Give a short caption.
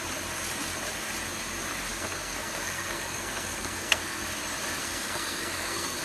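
Rotary multi-hopper bottle-filling machine running with a steady mechanical hum, with a few sharp clicks at uneven intervals.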